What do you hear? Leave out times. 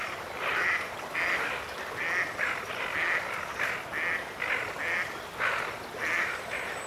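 Waterbirds calling.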